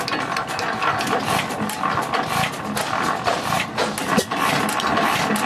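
Economy 5 HP antique gas engine starting up, its heavy flywheels spinning with irregular clicks and knocks from the running engine. One sharper knock comes near the end.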